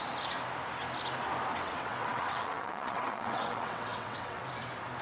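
Small birds chirping repeatedly over a steady background rush.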